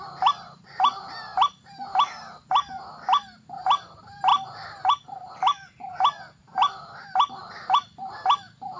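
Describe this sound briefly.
Watercock calling.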